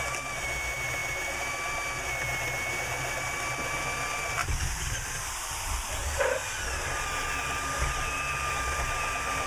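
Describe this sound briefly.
Two corded electric drills running at once, one driving a traditional hole saw and the other a Black Pointer Rapid Bore bit, boring holes through a timber beam. The motors give a steady whine whose pitch shifts a couple of times as the bits load up in the wood.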